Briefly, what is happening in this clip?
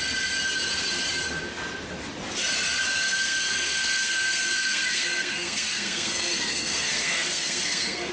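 Norfolk Southern freight train's open hopper and gondola cars rolling past, with a steady rumble of steel wheels on rail.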